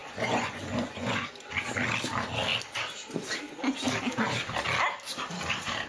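A Samoyed and a poodle cross play-fighting, growling and barking at each other in a busy, irregular stream of dog noises.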